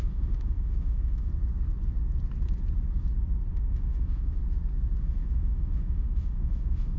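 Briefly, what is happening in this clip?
A steady low rumble throughout, with scattered faint small clicks and smacks of a mother dog licking her nursing puppies and the puppies suckling.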